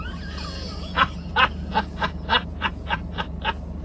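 A man laughing under his breath: a run of about ten short, breathy chuckles in the second half, coming a little faster toward the end.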